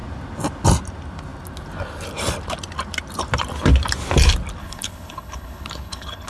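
Eating sounds from spicy rice cakes (tteokbokki) eaten with wooden chopsticks from a plastic takeout tray: chewing, with chopsticks scraping and knocking on the tray. A few sharp knocks stand out, one under a second in and two louder ones around four seconds in.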